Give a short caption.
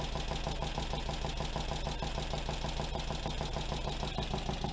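A VW air-cooled flat-four dune buggy engine idling with a steady pulsing beat through chrome header pipes. The motor is shaking hard at idle, which the owner first blames on a bad spark plug or plug wires, with the transmission mounts as another suspect.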